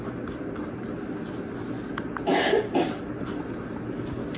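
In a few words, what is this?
cough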